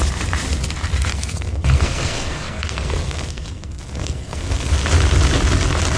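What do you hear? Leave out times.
Bare hands squeezing and crumbling blocks of reformed gym chalk in loose chalk powder, making soft irregular crunching and crumbling as the clumps break apart, with a few louder swells.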